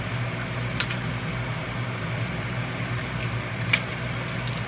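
Steady low mechanical room hum, with a few sharp clicks about a second in, near four seconds and near the end as small plastic mystery capsules are twisted and pried open by hand.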